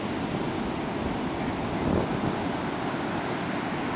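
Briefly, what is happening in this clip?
Heavy storm surf from a hurricane swell breaking on the beach and around a rock jetty: a steady, continuous wash of breaking waves, with wind buffeting the microphone.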